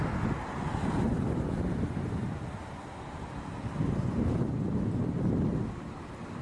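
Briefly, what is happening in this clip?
City street traffic.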